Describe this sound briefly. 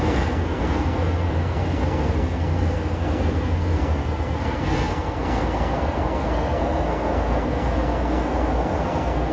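Running sound of Hokushin Kyuko train set 7055F on the move: a steady, loud rumble of wheels and motors on the rails, with a few sharp clicks now and then.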